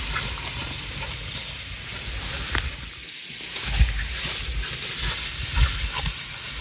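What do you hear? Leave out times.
Wind rumbling on the microphone, with faint rustling and scattered ticks from people walking through tall grass.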